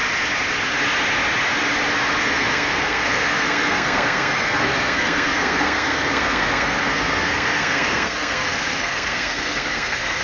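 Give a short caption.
Log carriage band saw running loud and steady.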